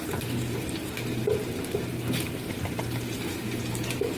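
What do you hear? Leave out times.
Chopped onion and garlic sizzling in oil in a nonstick pot while a wooden spoon stirs and knocks against the pan, being sautéed until they start to brown. The spoon knocks come now and then.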